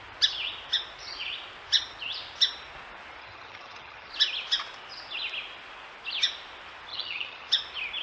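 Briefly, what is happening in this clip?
Small songbirds chirping in the woods.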